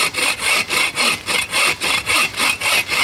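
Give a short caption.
Agawa Canyon Boreal21 folding bow saw cutting through the trunk of a thin dead standing tree.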